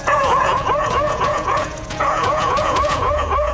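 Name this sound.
dog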